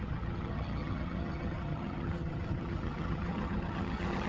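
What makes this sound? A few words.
van engine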